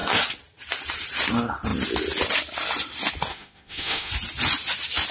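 Plastic bubble wrap crinkling and rustling as hands pull it open and unwind it, in four bursts with brief pauses between them.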